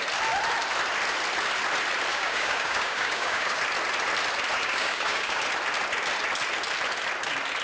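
Audience applauding: loud, dense, steady clapping that tails off near the end.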